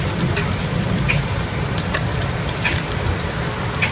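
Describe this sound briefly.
Bacon-wrapped brats, steak and hot dogs sizzling on a grill: a steady hiss with scattered sharp pops.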